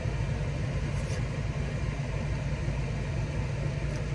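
A car engine idling, a steady low rumble.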